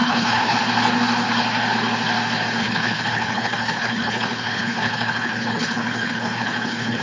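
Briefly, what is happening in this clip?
Kubota L3901 compact tractor's three-cylinder diesel engine idling steadily.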